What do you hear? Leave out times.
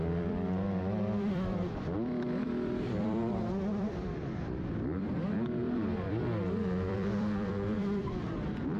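Yamaha YZ125 single-cylinder two-stroke motocross engine at race pace, its pitch climbing hard and dropping sharply several times as it is revved through the gears and backed off for turns.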